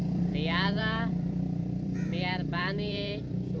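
A steady low engine drone, with a man's voice speaking briefly over it twice.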